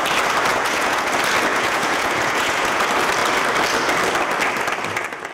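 A small group of people applauding: dense, steady hand clapping that cuts off suddenly near the end.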